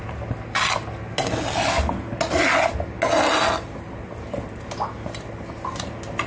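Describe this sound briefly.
Steel spoon scraping roasted semolina off a pan and stirring it into a steel pot of simmering coconut milk, with metal scraping and clinking against the cookware in several short bursts over a steady low hum.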